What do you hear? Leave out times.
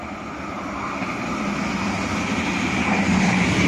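Triple set of CP 2240-series electric multiple units approaching and running through, its wheel and running noise building to a loud, steady rush.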